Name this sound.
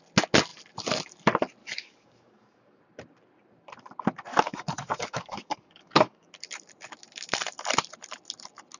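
card pack wrapper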